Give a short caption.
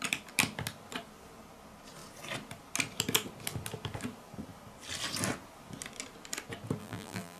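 Lego plastic plates and bricks being pressed together and set down on a wooden table: faint, irregular clicks and taps, often several in quick succession, with short pauses between.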